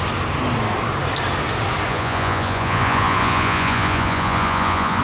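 Steady distant road traffic noise, swelling a little about halfway through, with a sharp click a little over a second in and a short falling chirp near the end.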